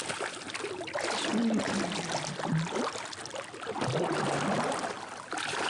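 Hooked smallmouth bass thrashing and splashing at the lake surface beside a kayak as it is reeled in, in a rapid run of irregular splashes.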